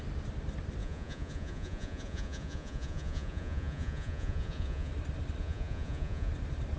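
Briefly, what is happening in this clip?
Steady low rumble of freeway traffic.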